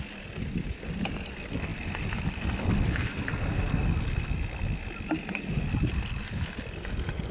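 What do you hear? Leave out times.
Mountain bike riding down dirt singletrack, heard from the rider's own bike: a steady rumble of tyres and wind on the microphone, with occasional sharp clicks and knocks over bumps.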